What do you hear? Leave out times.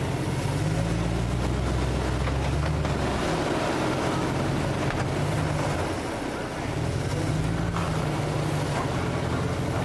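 Jeep Grand Cherokee WJ engine working under load as it crawls over a steep dirt hump off-road.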